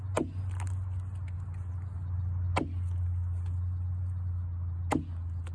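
A 5.5 lb Kentucky pattern axe chopping into a cottonwood log: three sharp blows, about two and a half seconds apart, over a steady low rumble.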